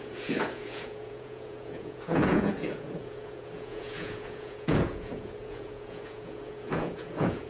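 Hollow knocks and clacks of large plastic toy parts being handled and fitted together while a child's play structure is assembled. The loudest single knock comes about halfway through, and three quicker knocks follow near the end.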